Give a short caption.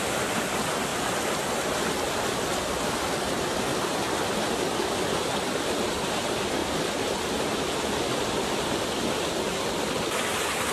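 Water rushing steadily over a small rock-ledge waterfall and churning into a foaming pool below.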